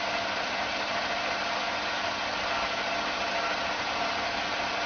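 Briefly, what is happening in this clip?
Mini lathe running at a steady speed, its motor and gear train giving an even whine with several constant tones while the tool cuts the cone of a silencer baffle.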